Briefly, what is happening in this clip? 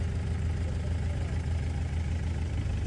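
An engine idling with a steady low hum.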